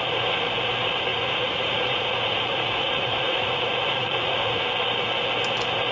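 Bitx20A 20-metre SSB kit transceiver receiving an empty stretch of band: steady hiss of band noise from its speaker with a faint low hum, and a couple of faint clicks near the end.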